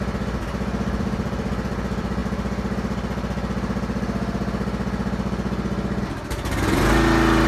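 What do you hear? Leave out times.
Huskee 35-ton log splitter's gas engine running steadily.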